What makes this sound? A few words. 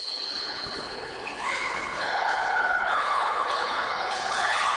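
children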